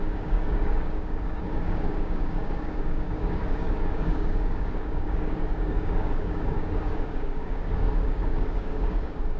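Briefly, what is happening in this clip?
Car interior noise while driving at expressway speed through a road tunnel: a steady low road and engine rumble with a faint hum.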